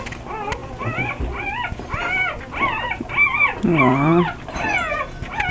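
Three-day-old pit bull puppy crying: a rapid run of short, high-pitched whimpering cries, two or three a second. About four seconds in there is one lower, longer moan.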